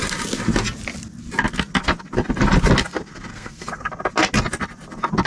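Irregular clicks, taps and light scrapes of hard parts being handled as a plastic wear plate is fitted against the metal deck of a Goslide standing platform.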